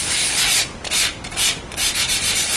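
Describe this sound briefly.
Hand sanding along a mold line on a cast resin figure part: a steady, scratchy hiss of rapid back-and-forth strokes, stopping briefly several times and starting again.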